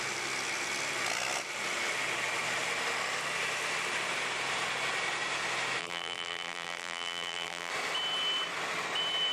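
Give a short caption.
John Deere 4020 tractor engine under full load, pulling a weight-transfer sled down the track.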